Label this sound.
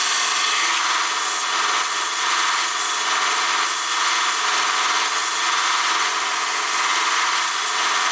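belt sander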